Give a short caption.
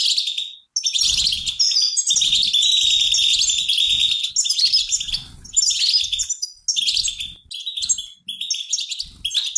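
A mixed group of European goldfinches, males and females, twittering in a dense run of quick, high notes, like a flock passing over.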